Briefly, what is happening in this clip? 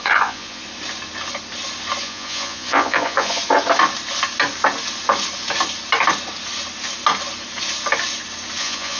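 Julienned carrots and green bell pepper strips sizzling in sesame oil in a nonstick frying pan, stirred with a wooden spatula that clicks and scrapes against the pan.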